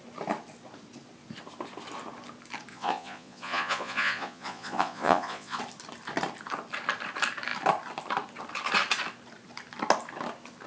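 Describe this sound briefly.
A Labrador retriever puppy working a plastic puzzle feeder with its nose, the plastic parts clicking and rattling irregularly, with crunching as it chews the kibble it gets out.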